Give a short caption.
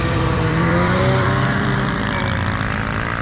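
A snowmobile and a dirt bike engine running and revving as they pass on a snowy trail, with a steady engine note whose pitch rises and falls.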